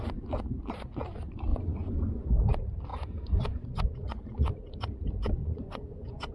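Irregular sharp clicks and crunches as a puffed-up pufferfish is held in the hand and a hook is worked out of its mouth.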